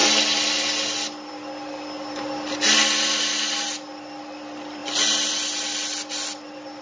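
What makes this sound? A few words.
cordless ratchet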